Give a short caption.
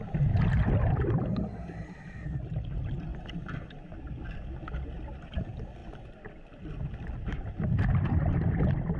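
Underwater sound of a scuba diver's regulator.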